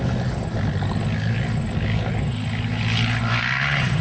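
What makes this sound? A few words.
dirt bike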